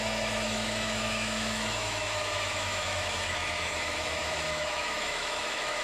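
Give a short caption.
Parkside combination bench grinder and belt sander running steadily while a worn drill bit is ground against the sanding belt to sharpen its tip, steel rasping on the abrasive belt.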